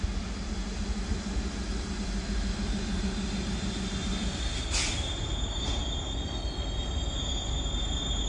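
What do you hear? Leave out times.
An Indian Railways WDM3A diesel-electric locomotive hauling a passenger train slowly into a station, its engine giving a steady low rumble.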